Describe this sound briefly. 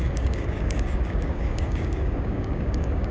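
Wind rumbling on the microphone.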